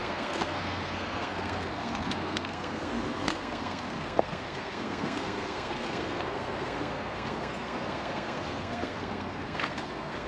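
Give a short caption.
Steady rain falling, with scattered close drops ticking on surfaces.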